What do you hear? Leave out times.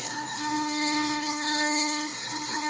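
Stone-engraving CNC router spindle running at a steady, unchanging pitch while its bit cuts into a wet marble slab, with a rough grinding noise from the cut over the whine.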